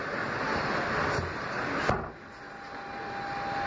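R160 subway train running through a tunnel with a steady rumble and hiss. About two seconds in there is a sharp knock and the noise briefly drops, then a steady high whine sets in and grows louder.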